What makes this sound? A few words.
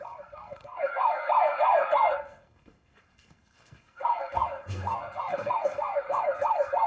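megaphone siren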